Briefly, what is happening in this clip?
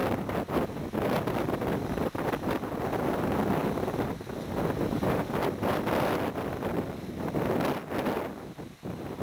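Wind buffeting the camera microphone: a loud rushing that rises and falls in gusts.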